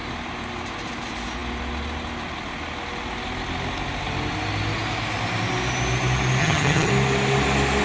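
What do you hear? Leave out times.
Northern Class 195 diesel multiple unit running into the platform and braking.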